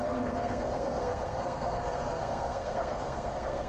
Kaliningrad, Russia, mechanical advertising board
there are two monster mechanical advertising boards in the town. listening to one of them